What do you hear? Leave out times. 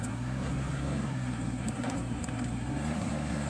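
McLaren P1's 3.8-litre V8 running at low revs as the car creeps up a ramp into a transporter, the revs wavering gently.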